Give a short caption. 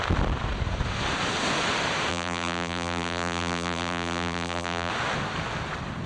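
Quarry production blast.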